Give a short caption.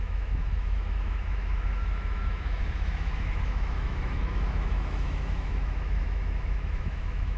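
Orange electric locomotive, an E400-class type, running light along the station tracks over a steady low rumble.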